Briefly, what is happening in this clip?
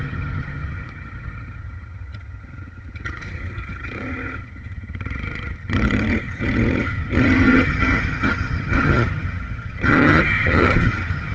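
Dirt bike engine heard from the rider's position, revving hard in three surges that rise and fall in pitch, with quieter running between them. A few sharp knocks come with the surges.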